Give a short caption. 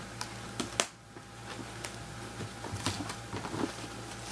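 Hands handling a cardboard hobby box as it is opened.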